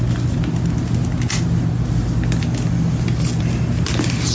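A folded origami paper being handled: one sharp click about one and a half seconds in, then a few faint ticks near the end, over a low steady hum.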